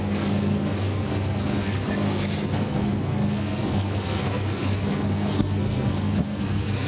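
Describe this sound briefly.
Motorboat engine running steadily under way, with wind buffeting the microphone and water rushing past the hull.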